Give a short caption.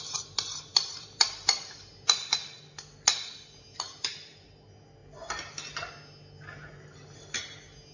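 Metal spoon clinking and scraping against a stainless steel mixing bowl and a butter dish as softened butter is scooped and knocked into the bowl.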